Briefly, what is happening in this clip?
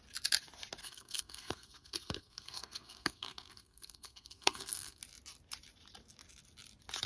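A thin paper card sleeve being picked at and torn open by hand: faint, irregular tearing and crinkling.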